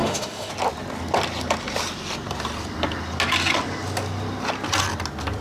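Paperboard box and clear plastic blister packaging being handled by hand: scattered clicks, crinkles and rustles, the sharpest click about one and a half seconds in.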